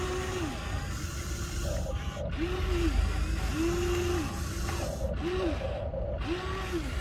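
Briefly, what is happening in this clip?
Huina 1593 RC excavator's electric gear motors whining in a string of short bursts, each rising, holding and dropping away, as the boom, arm and bucket dig into dirt.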